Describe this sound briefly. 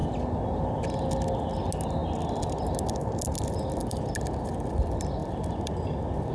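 A house finch on a seed-tray feeder, pecking and handling sunflower seeds.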